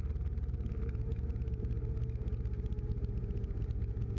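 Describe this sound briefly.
ATV engine running steadily as it climbs a rocky dirt trail, a loud low drone.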